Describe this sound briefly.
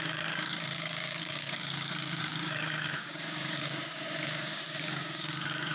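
Cyclekart's small engine running as the kart drives through snow, heard from on board, its pitch and loudness rising and easing as the driver speeds up and slows, dropping off briefly a few times.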